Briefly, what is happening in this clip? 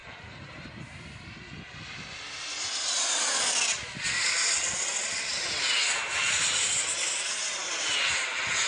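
Radio-controlled Opus V-Jet model powered by an MW44 model gas turbine, flying overhead.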